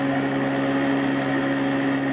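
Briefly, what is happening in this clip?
Boat engine driving a wooden dugout canoe upriver, running at a steady pitch.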